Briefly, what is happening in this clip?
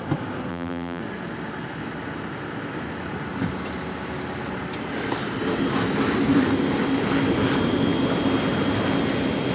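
Stationary silage round baler-wrapper running: a steady mechanical drone from its drive and conveyor rollers.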